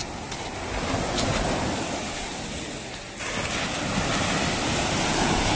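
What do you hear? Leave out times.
Surf washing steadily onto a sandy beach.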